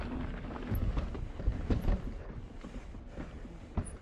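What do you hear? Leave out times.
Mountain bike riding down a dirt and rock trail: tyres rolling over the ground, with frequent short rattles and knocks from the bike throughout.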